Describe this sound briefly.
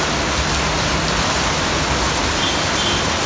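Heavy monsoon rain falling steadily as a dense, even hiss.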